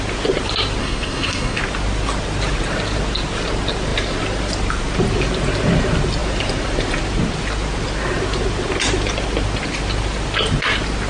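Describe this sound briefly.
Mouth sounds of someone eating pounded yam with okra soup by hand: soft chewing and swallowing, with four sharp clicks.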